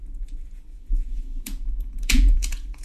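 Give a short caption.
Two AA batteries handled in cotton-gloved fingers: rustling of the gloves and small clicks of the batteries.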